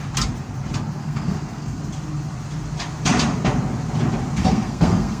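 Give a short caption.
Car tyres rolling onto and across a steel truss bridge, heard from inside the cabin.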